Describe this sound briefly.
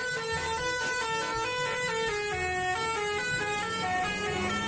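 A 'telolet' bus horn, a multi-tone horn playing a quick tune of stepping notes that carries on without a break.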